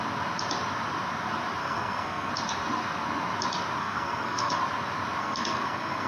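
Computer mouse button clicking six times, roughly once a second, each click a quick press and release, over a steady hiss.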